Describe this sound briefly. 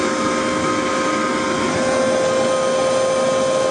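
Electric air pump running steadily, blowing air through a diesel heater's exhaust heat exchanger: a loud, steady whine over the rush of air.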